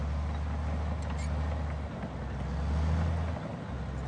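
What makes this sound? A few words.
bulldozer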